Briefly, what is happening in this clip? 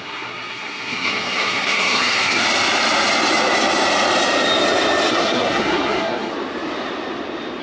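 Airbus Beluga's twin turbofan engines at take-off power during the take-off roll and lift-off.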